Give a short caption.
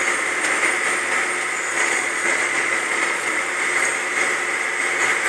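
Tractor engine running steadily under load while pulling a disc through a field, heard from inside the cab as a constant drone with a steady whine.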